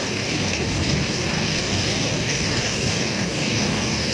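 Fountain jets spraying up and splashing back into the pool: a steady hiss of falling water.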